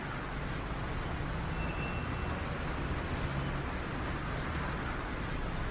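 Street ambience: a steady low rumble of passing traffic.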